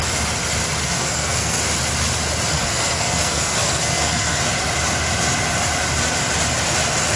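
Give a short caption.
Swaraj combine harvester's diesel engine running steadily as its unloading auger empties paddy into a tractor trolley, with a tractor engine idling alongside.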